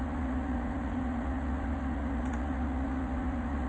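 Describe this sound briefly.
Steady electrical hum with a constant low tone, the background noise of the recording setup.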